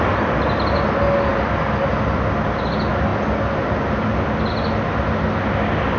Villa Arson, Nice, France - Bells and Birds near Villa Arson
Besides the birdlife and traffic around the Villa Arson a bell is slowly tolling from the church of St Batholome.